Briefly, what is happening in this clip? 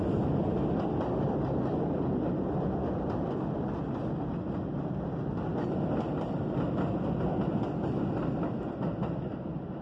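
New York City subway train running close by on elevated steel track: a steady, loud rumble of wheels and running gear with repeated clacks over the rail joints.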